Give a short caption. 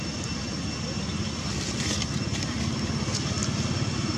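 Steady outdoor background noise.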